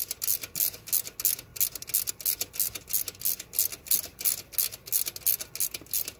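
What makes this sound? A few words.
ratchet wrench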